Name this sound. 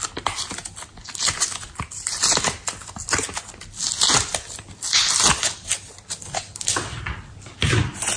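slime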